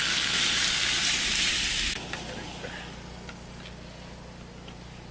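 Canadian back bacon sizzling in a skillet. About two seconds in the sizzle cuts off, leaving a quieter background with a steady low hum and a few faint clicks.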